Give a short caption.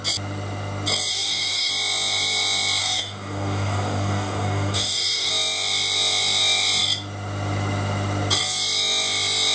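Bench saw-blade sharpener's grinding wheel running and grinding the carbide tips of a large circular saw blade one tooth after another.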